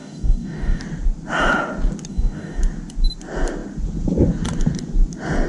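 A hiker's heavy breathing from the exertion of scrambling over rocks, a loud breath about every two seconds. Light clicks and taps from handling the camera come between the breaths.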